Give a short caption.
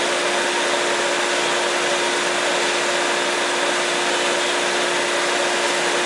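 Epilog laser cutter running as it cuts a cardboard tube on its rotary attachment: a steady airy hiss of its fans with a constant low hum.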